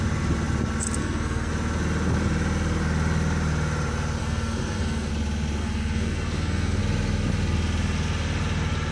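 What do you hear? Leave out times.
Small outboard motor on a river boat running steadily at cruising speed.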